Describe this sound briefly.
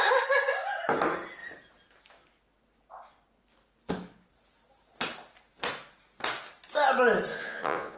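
A man's wordless vocal reactions to the burn of chilli sauce: groans and exclamations.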